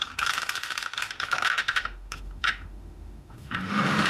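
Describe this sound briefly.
Plastic toy garbage trucks clattering and knocking against each other and the cardboard box as they are handled, in many short irregular clicks and knocks.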